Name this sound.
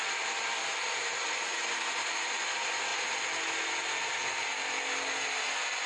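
drill sander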